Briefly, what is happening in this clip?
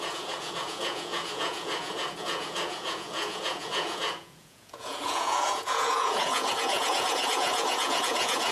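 A spoon stirring flour-and-milk batter in a bowl, scraping the bowl's sides in quick repeated strokes.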